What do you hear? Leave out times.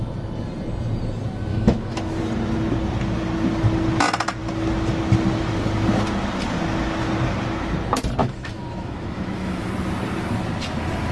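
Steady low rumble inside a van's empty cargo area.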